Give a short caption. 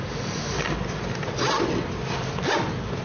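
Hands handling parts of an opened iPad on a work surface.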